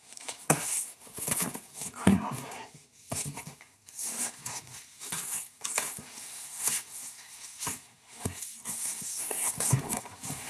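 Cardboard shipping box being opened by hand: packing tape tearing off, cardboard flaps scraping and knocking, and plastic air-cushion packaging crinkling, in irregular rustles and sharp knocks.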